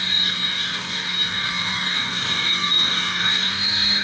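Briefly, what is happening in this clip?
Electric motor and propeller of a large foam RC plane whining under throttle.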